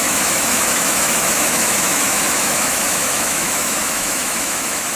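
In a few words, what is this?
weir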